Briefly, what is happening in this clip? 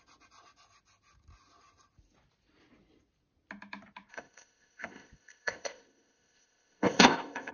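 Hands handling a wooden board and a tin of wood filler: scattered short scrapes, rubs and light knocks.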